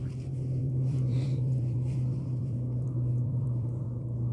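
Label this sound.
engine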